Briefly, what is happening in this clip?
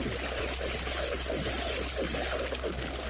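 Water gurgling and sloshing continuously as a fishing rod tip and lure are swept fast through the water in figure-eights right beside the bank.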